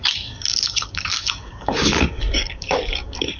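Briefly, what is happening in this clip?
Close-miked, wet chewing of steamed shellfish meat, mixed with irregular clicks and crackles of the shells being pulled apart by hand.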